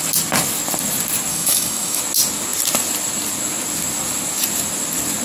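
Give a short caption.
Stiff coloured card being handled and folded by hand: light rustles and a few sharp clicks.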